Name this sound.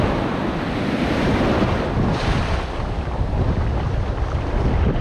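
ocean waves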